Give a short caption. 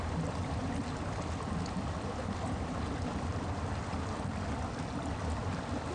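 Shallow stream running steadily over rocks, a constant watery rush.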